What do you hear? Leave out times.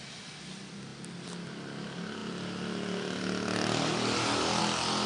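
Electric rotary car polisher with a wool pad buffing car door paint with compound, its motor giving a steady high whine that wavers with the pressure on the pad.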